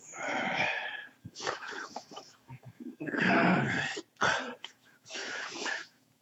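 A man's breathy puffs and throat noises without words, a string of short bursts, the loudest about three and a half seconds in.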